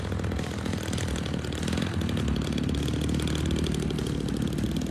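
The engine of a 40%-scale L4 Grasshopper radio-control model plane runs as the plane comes in low to land. It grows louder as the plane nears.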